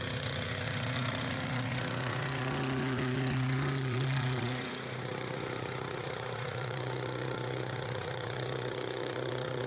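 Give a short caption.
Small single-cylinder gasoline engine driving the propeller of a homemade airboat, running steadily at speed with a loud propeller rush.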